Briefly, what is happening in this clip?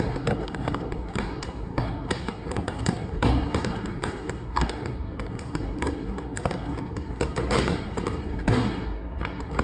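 Irregular taps, clicks and crinkles of pearl metallic vinyl wrap film being pulled and pressed by hand around the lower edge of a car door, with a few louder knocks among them.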